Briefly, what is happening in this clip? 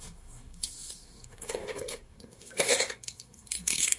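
Double-sided tape being pulled off, cut and pressed onto a strip of paper and acetate.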